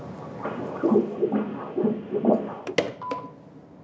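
Cardiac ultrasound machine playing Doppler heart audio: rhythmic pulsing with each heartbeat for about two seconds. Then a few sharp clicks from the control panel and a short beep.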